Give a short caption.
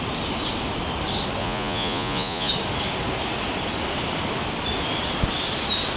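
Birds chirping and calling: many short, high chirps scattered throughout over a steady background hiss.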